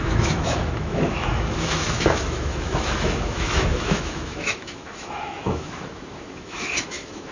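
Rustling and rubbing of a woven plastic sack as sheared sheep's wool is stuffed into it and the sack is hoisted upright, over a low rumble that fades out about halfway through. Quieter after that, with a few short sharp clicks.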